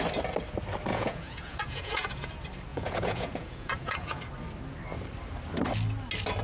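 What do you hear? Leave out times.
Scattered light clinks, taps and knocks of a metal pan with wooden handles being lifted out of a padded carry case, with handling rustle and the case lid being moved.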